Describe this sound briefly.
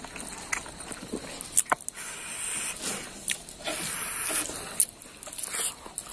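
Close-up eating sounds: a man chewing and smacking his lips over a mouthful of rice, with many short clicks, while his fingers work rice in a metal pan.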